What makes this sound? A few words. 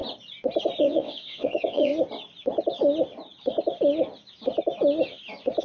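pigeon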